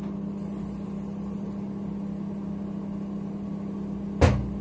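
Microwave oven running with a steady low hum. One sharp knock about four and a half seconds in.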